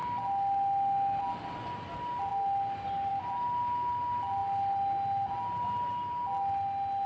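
Two-tone hi-lo vehicle siren, switching between a higher and a lower note about once a second, over the low rumble of vehicles.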